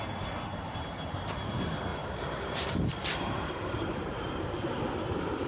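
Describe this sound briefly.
McDonnell Douglas MD-80 ('Mad Dog') jet airliner on approach to land, its engine noise growing louder with a high whine that slowly falls in pitch.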